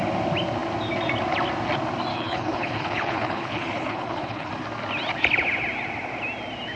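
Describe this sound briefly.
Sound-art soundtrack of amplified natural sound.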